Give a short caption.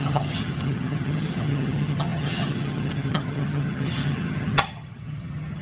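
Steady low hum from the stove area, with clicks and taps of a wooden spoon stirring in a metal saucepan in the first part.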